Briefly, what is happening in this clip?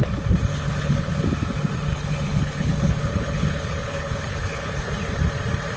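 Diesel engine of a Kubota combine harvester running steadily, with a low hum.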